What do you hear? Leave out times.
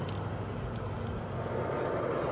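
G scale model double-stack train's well cars rolling along outdoor track, with a low hum and a few sharp clicks from the wheels on the rails.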